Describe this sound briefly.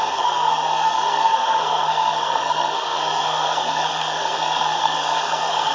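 Hair dryer running steadily: a constant airy rush with a low hum underneath, used to blow-dry a dog's coat.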